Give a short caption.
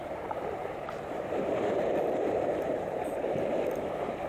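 Small sea waves washing over shoreline rocks close by.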